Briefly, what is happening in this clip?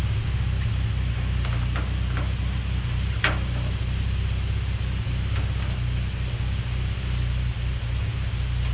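Lotus Elise S1's 1.8-litre Rover K-series four-cylinder running at a low, steady idle.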